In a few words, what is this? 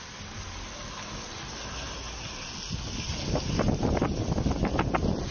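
car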